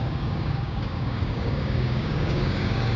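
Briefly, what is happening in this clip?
Steady street traffic noise from passing motor vehicles.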